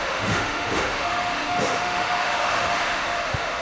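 Steady whirring, blowing hum of an electric power tool, with a few light knocks and taps.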